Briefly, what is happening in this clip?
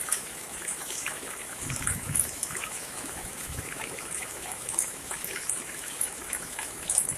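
Light rain falling on a flooded street, with many scattered drops ticking and pattering over a steady hiss of water.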